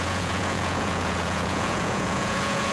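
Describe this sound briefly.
Onboard sound of a T-Rex 500 RC helicopter in flight.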